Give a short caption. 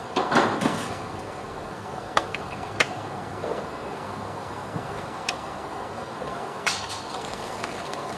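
A steel ladle and aluminium pot clanking.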